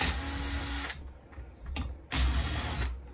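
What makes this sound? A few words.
power tool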